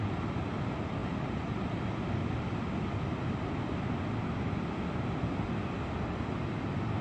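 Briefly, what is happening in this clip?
Glacial lake outburst flood: muddy floodwater rushing down a rocky gully, a loud, steady rushing noise that does not let up.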